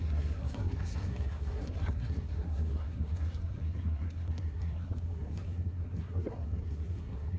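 Wind buffeting the microphone outdoors, a steady low rumble, with the faint voices of a walking crowd underneath.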